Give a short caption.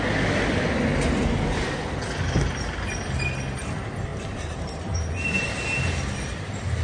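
Road traffic passing.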